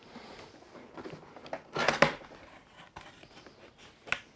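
Hands working a large cardboard box: cardboard scraping and rustling as the end flap of the box is worked open, loudest about two seconds in, with a sharp click a little after four seconds.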